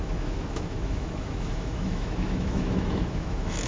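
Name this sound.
whiteboard marker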